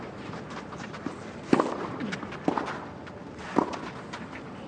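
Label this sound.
tennis rally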